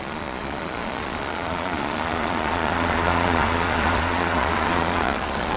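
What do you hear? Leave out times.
Road traffic: a motor vehicle's engine and tyres pass by.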